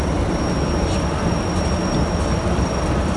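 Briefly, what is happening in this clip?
Cockpit noise of a Cessna Citation's turbofan engines running: a steady low rumble with a thin, steady high whine above it.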